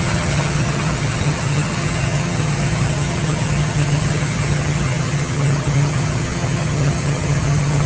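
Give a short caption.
John Deere loader with a snowblower attachment running, throwing snow from a snowbank into a dump truck, over the steady low drone of the loader and truck engines.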